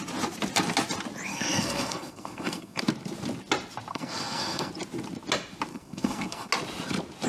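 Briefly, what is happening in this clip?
Scattered sharp clicks and light knocks of hands working an electrical connector off an ignition module, with a person's breathing heard between them.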